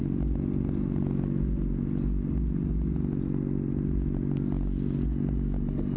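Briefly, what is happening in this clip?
Honda CBR600RR inline-four engine running steadily at low speed in slow traffic, loud through its slip-on exhaust.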